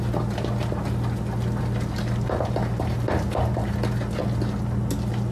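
A utensil stirring butter and sugar in a ceramic mixing bowl, with scattered light knocks and scrapes and a few sharp clinks against the bowl about halfway through.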